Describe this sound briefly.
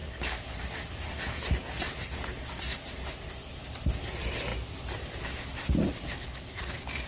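Magic: The Gathering trading cards sliding one by one across a hand-held stack: soft scrapes and flicks of card on card, with a couple of louder knocks.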